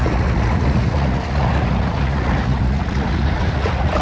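Steady wind rumbling on the microphone, over the wash of the sea.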